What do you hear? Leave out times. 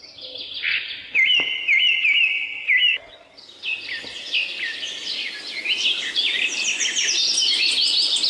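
Several birds singing and calling.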